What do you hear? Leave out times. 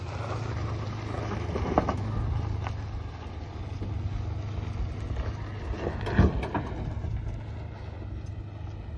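Toyota Tacoma pickup's engine running steadily as the truck drives past and on over a sandy dirt trail. A few short sharp knocks cut in.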